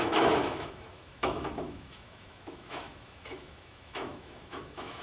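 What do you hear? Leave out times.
Galvanized sheet-metal chimney pipe roof flashing clattering against a corrugated metal roof as it is handled and set in place.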